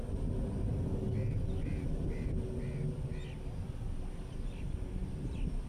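Wind rumbling on the microphone under a steady distant drone from a jet airliner taking off. Over it a bird calls five times in an even series about half a second apart. The sound cuts off suddenly near the end.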